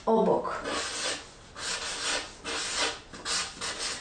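Felt-tip marker scratching across flip-chart paper in a series of short separate strokes as a word is handwritten. A brief vocal sound comes just after the start.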